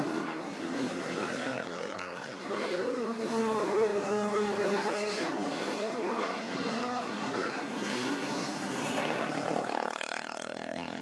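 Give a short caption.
Vintage racing motorcycle engines running hard through a corner as several bikes go by in turn.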